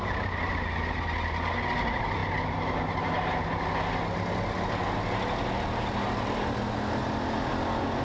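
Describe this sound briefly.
Enduro stock car's engine heard from inside the cabin at race pace, running hard. Its pitch falls and climbs again several times as the car works around the oval.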